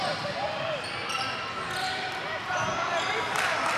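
Basketball game on a wooden indoor court: ball bouncing, sneakers squeaking in short bursts, and players' voices calling out.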